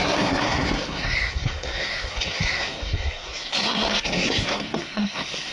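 A wooden scraper scrapes and knocks against a jaggery cooling tray as thick, hot sugarcane syrup is spread out. A burst of scraping comes about two-thirds of the way in, followed by several sharp knocks.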